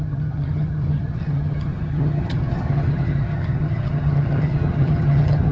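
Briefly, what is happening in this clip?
Volvo 780 turbo engine and road noise heard from inside the cabin as the car accelerates under boost.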